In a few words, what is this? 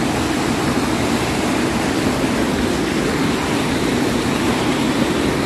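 stream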